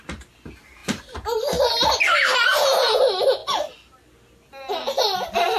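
Toddlers laughing and squealing in high-pitched bouts. The first bout starts about one and a half seconds in, there is a short pause, and a second bout follows near the end.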